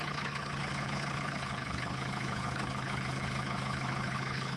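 Mercedes-Benz van engine idling steadily, heard close to the tailpipe of an exhaust that has been patched up with steel wire and tape after breaking.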